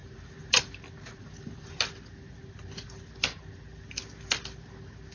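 A handful of faint, light clicks and taps from small metal butterfly embellishments being picked off their sheet and handled on a craft cutting mat, the sharpest about half a second in. A low steady hum runs under them.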